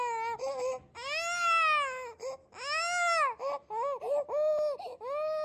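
A baby crying hard: long wails that arch up and then down in pitch, two big ones in the first half, then a run of short, broken sobbing cries and a long wail that slowly falls in pitch near the end.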